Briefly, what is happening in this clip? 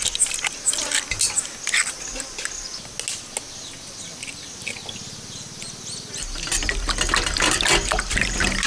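Eggs cracked one after another against the rim of a stainless steel bowl, sharp taps at irregular intervals with the eggs dropping into the bowl.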